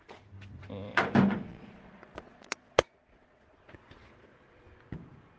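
Scattered clicks and knocks of handling and moving about a pickup truck with the camera in hand, with one sharp click about two and a half seconds in.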